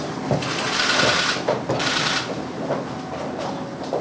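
Two bursts of rapid mechanical clicking, the first about a second long and the second shorter, typical of press cameras' shutters firing, over faint murmuring and shuffling in the room.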